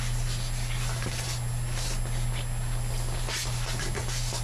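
Pages of a paperbound album photo book being turned by hand, giving short papery rustles and flaps, the clearest near the end. Under it runs a steady low hum.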